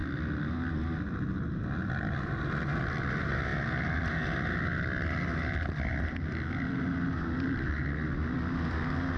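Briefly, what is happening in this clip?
Dirt bike engine running loudly and steadily at high revs under racing load, heard from a camera mounted on the bike.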